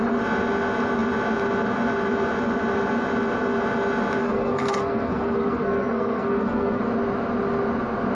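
TIG welding arc giving a steady electrical buzz that stops about four seconds in with a short hiss. The welding machine's lower hum carries on after it.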